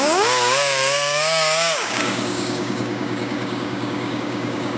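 Handheld rotary grinder spinning a homemade emery-cloth flap wheel inside a hole of an engine spacer plate, cleaning out the hole. The whine rises in pitch as the tool spins up, wavers while it works, and cuts off suddenly about two seconds in, leaving a steady background hum.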